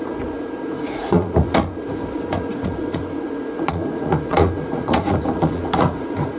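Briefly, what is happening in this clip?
Scattered clinks and knocks of steel parts being handled: a welded steel spindle housing tube picked up, turned and fitted with collars on a metal plate.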